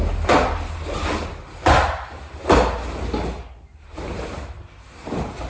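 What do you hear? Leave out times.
Long wooden bo staff swishing through the air in a string of quick swings and spins, mixed with footsteps and stamps on a padded mat.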